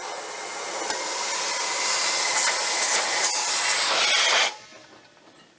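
R-410A refrigerant vapor hissing out of a deliberately loosened hose connection at the recovery tank, purging air from the hoses and recovery machine. The hiss slowly grows louder and cuts off suddenly about four and a half seconds in.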